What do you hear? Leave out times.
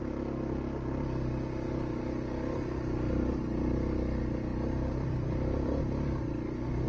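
Single-cylinder four-stroke dirt bike engine running steadily as the bike is ridden.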